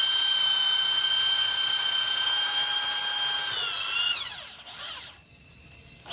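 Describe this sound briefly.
Ryu RID13-1RE 600 W corded impact drill, switched to plain drilling without hammer action and set to a low variable speed, boring a 6 mm hole through 2 cm wood.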